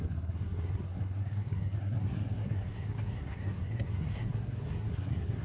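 A motor vehicle's engine running steadily with a low drone, heard from inside the moving vehicle.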